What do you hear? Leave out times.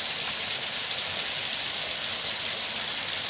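A small waterfall splashing steadily down over rock, a constant even rush of falling water.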